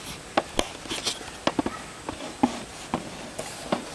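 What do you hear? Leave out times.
Camera handling noise: scattered light clicks and knocks.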